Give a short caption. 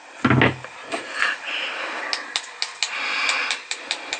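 Jewellery hand tools being handled on a tabletop.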